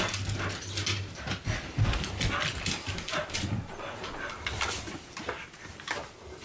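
A beagle scrabbling and leaping at a hanging cloth costume: quick irregular clicks and scuffles of paws on a hardwood floor and couch, with the cloth rustling, and a sharp knock about one and a half seconds in.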